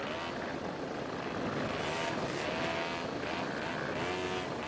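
Moped engines running in a group ride, a steady mechanical noise with short rises and falls in engine pitch.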